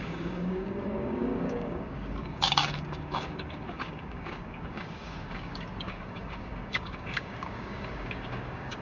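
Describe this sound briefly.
Takeout food bowl and its packaging being handled in the lap: scattered scrapes, clicks and crinkles.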